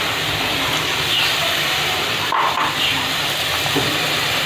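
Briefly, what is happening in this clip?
Thick curry masala sizzling steadily in a black iron kadai.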